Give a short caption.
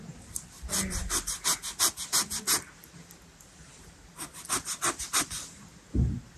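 Kitchen knife scoring through the scales and skin of a whole grass carp on a wooden board: short runs of quick crunching, scraping clicks as the blade saws through the scales, with pauses between cuts.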